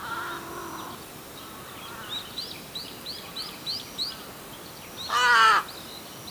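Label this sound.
crow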